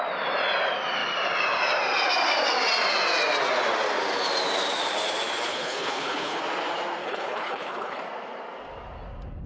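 Avro Vulcan bomber's four Bristol Olympus turbojets as the aircraft flies past, a loud jet roar with several whining tones sliding down in pitch as it goes by. The roar fades over the last couple of seconds.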